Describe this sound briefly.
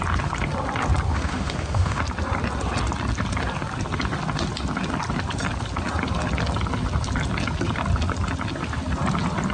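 Sauce simmering around chicken drumsticks in an electric skillet, bubbling and crackling steadily, with a few light clicks of wooden chopsticks against the pan as the pieces are turned.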